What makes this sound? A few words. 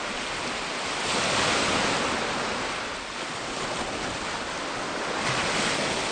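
ocean waves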